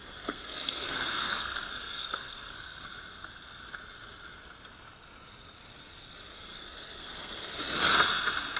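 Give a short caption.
Electric RC drift car, an HPI Sprint 2 Drift on a 2S LiPo, whining as it drifts around on asphalt and passes the camera several times, swelling and fading with each pass.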